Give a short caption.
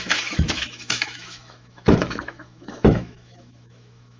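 Handling noises.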